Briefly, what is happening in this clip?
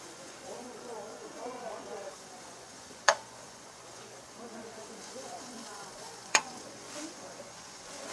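Strips of deodeok root sizzling as they fry in a nonstick frying pan.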